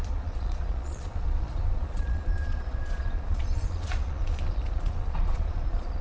all the mornings of the ... - jan 31 2013 thu
Maribor, Slovenia